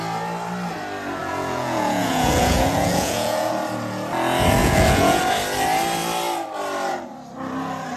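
Ford Mustang doing a burnout: the engine revs hard while the rear tyres spin, its pitch dropping and climbing again twice. The revs ease off over the last couple of seconds.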